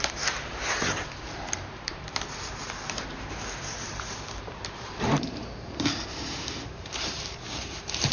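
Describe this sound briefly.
Large cardboard shipping boxes being handled and turned: scattered scrapes, rubs and knocks of cardboard.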